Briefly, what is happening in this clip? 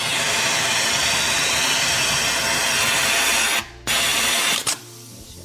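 Yamato industrial sewing machine with a left-side trimming knife running at speed, stitching a knit hem while the knife cuts off the excess fabric.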